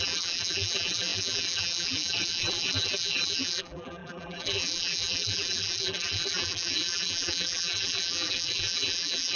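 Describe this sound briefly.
A small rusty part of a Stanley No. 71 router plane rubbed by hand on 400-grit sandpaper wetted with WD-40 over a granite tile: continuous gritty scratching as the rust is sanded off.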